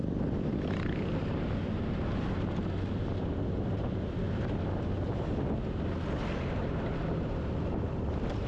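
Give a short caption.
Motorcycle engine running steadily under way, with wind buffeting the bike-mounted camera's microphone.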